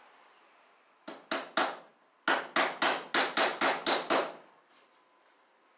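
Claw hammer driving a cable staple into a wooden pole-barn girt to fasten electrical cable: three quick taps, then a run of eight blows at about four a second.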